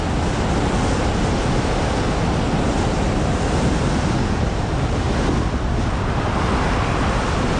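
Steady low rumble of wind buffeting the microphone together with road noise from a moving car.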